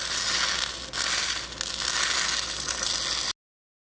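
Compressed-air flux recovery system of a submerged-arc welder running: a steady rushing hiss as the recovery nozzle, dragged behind the weld, sucks up loose granular flux. It cuts off suddenly about three and a half seconds in.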